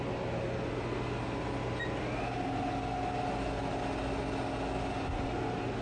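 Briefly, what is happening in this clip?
Haas VF-4 vertical machining center powered up, running with a steady hum and whine, with short beeps from its control keypad as keys are pressed.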